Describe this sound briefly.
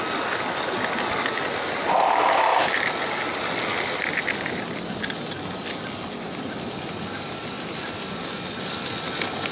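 Model garden-railway locomotives running along the track, wheels clicking over the rails with a faint steady motor whine.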